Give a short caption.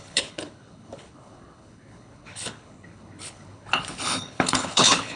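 Light knocks and clicks of a steel square tube and marking tools being handled.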